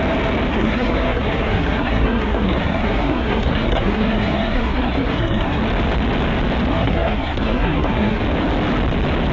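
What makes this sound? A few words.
freight train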